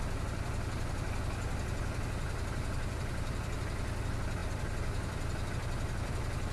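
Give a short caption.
1982 GMC C30 pickup's engine running at high idle after a cold start, loud inside the cab because of a leaking exhaust.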